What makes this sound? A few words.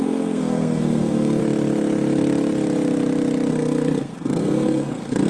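dirt bike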